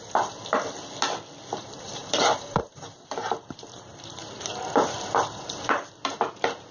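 Wooden spatula stirring and scraping spiced potatoes and peas in a non-stick frying pan: a run of uneven scrapes, with a quieter spell in the middle, over a light sizzle of the masala frying.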